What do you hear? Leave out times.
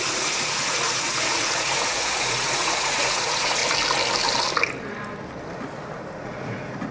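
Bathroom sink tap running a steady stream into the basin and down the drain.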